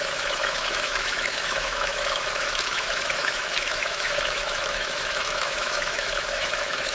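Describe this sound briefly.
Steady rain falling, a continuous hiss with many fine drop ticks, picked up by a trail camera's microphone.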